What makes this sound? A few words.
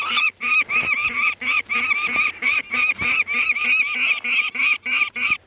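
peregrine falcon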